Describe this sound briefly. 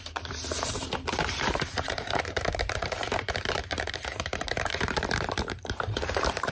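Paper gift bag crinkling and rustling as it is handled, a dense, irregular crackle.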